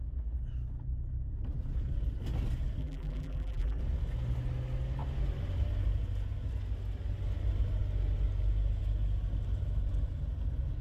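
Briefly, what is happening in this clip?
Car driving, heard from inside the cabin: a steady low engine and road rumble with slowly shifting engine tones.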